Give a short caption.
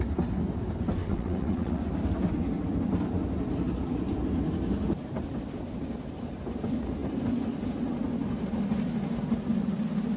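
Narrow-gauge steam railway coach running along the line, heard from its open end platform.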